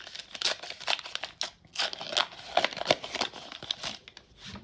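Foil wrapper of a baseball card pack being torn open and crinkled by hand, a quick run of sharp crackles that stops near the end as the cards are slid out.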